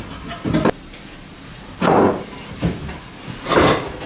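Wooden floorboards knocking and scraping as they are handled and shifted into place on a wooden floor: three sharp knocks, the loudest about two seconds in.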